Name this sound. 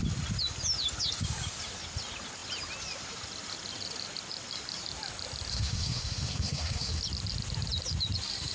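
wind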